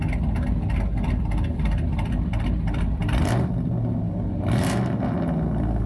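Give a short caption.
6.0-litre gasoline V8 of a 2006 Chevrolet Silverado 2500, fitted with a big-lift performance cam and straight-piped from the exhaust manifolds, running at idle with a heavy, uneven cam chop.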